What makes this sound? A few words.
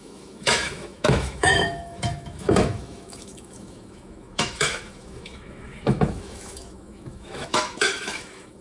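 serving spoon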